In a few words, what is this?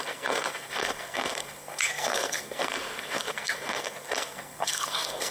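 ice eating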